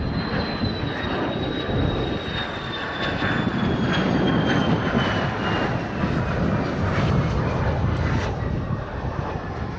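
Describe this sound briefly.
Mitsubishi F-2's single General Electric F110 turbofan on final approach: a high engine whine that wavers up and down as thrust is worked in gusty wind.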